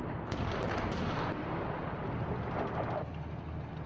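Urban combat noise: gunfire, with several sharp cracks between about half a second and one and a half seconds in, over a continuous loud rumble.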